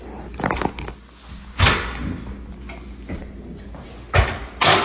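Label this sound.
drywall knife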